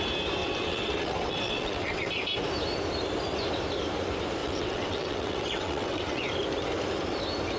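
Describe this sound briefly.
Outdoor ambience: a steady background noise with scattered short bird chirps.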